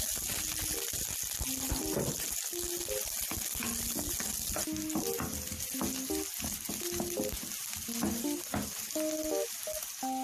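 Garlic cloves sizzling as they fry in oil in a stainless steel pan while a wooden spatula stirs them, with a few light clicks of the spatula on the pan. The sizzle is loudest in the first half and softens about halfway through.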